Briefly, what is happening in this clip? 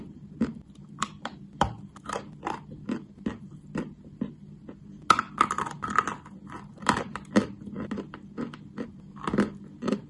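Chalk being crunched close to the microphone.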